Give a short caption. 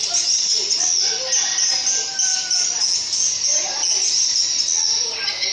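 Insects trilling in a steady, high, rapidly pulsing chorus, with scattered bird chirps.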